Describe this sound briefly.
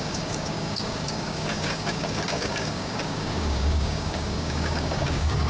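Sparse, light clicks and ticks of a small screwdriver and fingers working on the plastic and metal insides of a cassette boombox.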